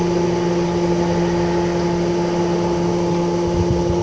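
Water pump of a solar-panel cooling setup running with a steady hum. It runs a little louder because a filter has been fitted in front of it.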